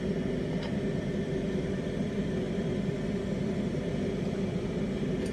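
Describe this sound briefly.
Steady rumble of a lampworking bench torch burning while borosilicate glass is worked in its flame. Sharp glass clinks of rods or tube knocking together.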